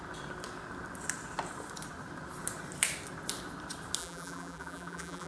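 Black tape being pulled from the roll and wrapped around bicycle brake cable housing and handlebar: faint crackling with several sharp little clicks, starting about half a second in.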